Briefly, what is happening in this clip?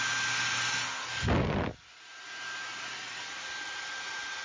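Panasonic hair dryer running, its motor giving a steady high whine over the rush of air.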